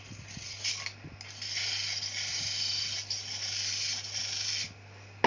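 Electric motor (1400 rpm, 220 V) humming while a screwdriver is pressed against its spinning pulley: a metal scraping builds up, runs for about three seconds and stops, followed by a brief loud squeak.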